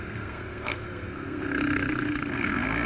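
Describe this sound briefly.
ATV engine revving up and down while being ridden hard around a dirt motocross track, its pitch rising and falling with throttle and gear changes.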